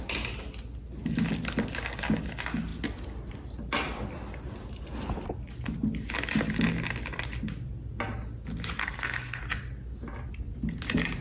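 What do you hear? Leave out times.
Irregular plastic clicks, taps and knocks from handling a 12 V lead-acid car battery: pliers and fingers working its yellow plastic vent caps loose and pulling them out of the cells. A faint low hum sits underneath.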